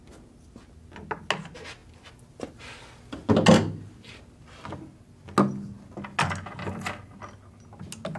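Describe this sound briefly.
Handling noise from a rifle and gear on a shooting bench: scattered knocks, clicks and rubbing.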